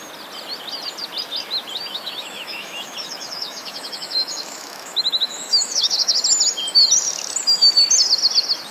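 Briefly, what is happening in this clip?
Several songbirds singing and chirping, with many quick high trills and repeated notes over a steady background hiss.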